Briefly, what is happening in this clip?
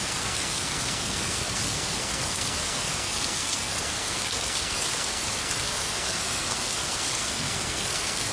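Heavy rain falling steadily.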